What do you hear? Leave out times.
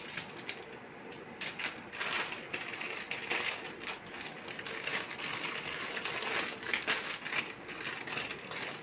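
Plastic instant-noodle packet crinkling and rustling as it is handled and torn open, in irregular crackly bursts with short quieter gaps.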